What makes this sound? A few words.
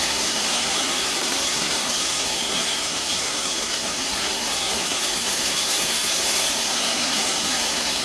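engine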